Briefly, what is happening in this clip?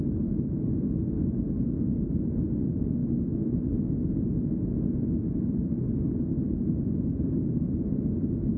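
Cabin noise inside a Boeing 737-800 climbing after takeoff: the steady, deep rumble of its CFM56-7B turbofan engines and the airflow over the fuselage.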